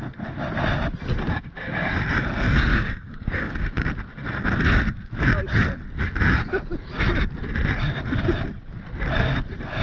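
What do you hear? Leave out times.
Kayak paddle strokes splashing and dripping in shallow river water, with irregular knocks and sloshes against the plastic hull. Wind rumbles on the microphone underneath.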